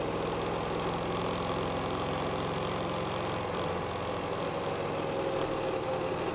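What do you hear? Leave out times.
Car engine and road noise heard from inside the cabin while driving.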